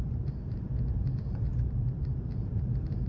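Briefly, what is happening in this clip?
Steady low rumble of a McDonnell Douglas MD-88 airliner's rear-mounted Pratt & Whitney JT8D engines and rushing air, with faint scattered ticks over it.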